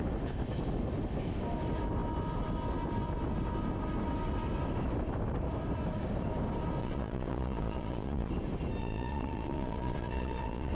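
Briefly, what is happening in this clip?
Passenger train running past a station platform, heard from beside the coach: a steady loud rumble of the moving train.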